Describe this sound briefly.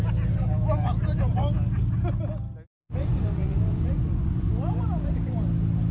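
A car engine idling steadily.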